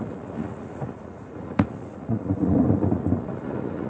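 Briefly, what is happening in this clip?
Fireworks exploding.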